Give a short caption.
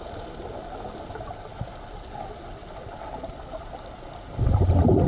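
Underwater sound through a scuba diver's camera housing.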